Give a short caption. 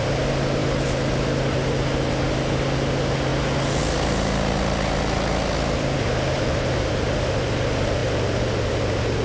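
2009 Harley-Davidson Cross Bones' Twin Cam 96 V-twin engine running steadily at road speed, mixed with wind and road noise. Its note gradually falls as the bike slows.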